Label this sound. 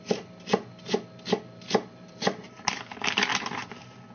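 knife chopping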